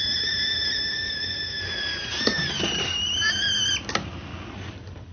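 Stovetop whistling kettle at the boil: a steady high whistle that wavers briefly near the middle and stops about three and a half seconds in, followed by a sharp click.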